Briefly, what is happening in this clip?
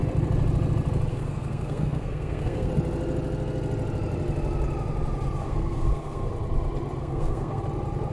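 Indian Challenger's liquid-cooled V-twin engine running at low speed as the bike rolls across a steel-grate footbridge.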